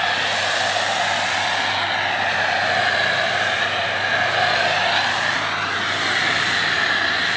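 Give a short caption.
Pressure-washer foam lance spraying snow foam onto a car's bodywork: a steady hissing spray whose pitch wavers up and down as the jet sweeps across the panels.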